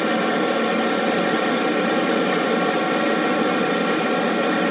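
Steady machinery noise: a dense, even whir with a faint steady tone running through it, unchanging throughout.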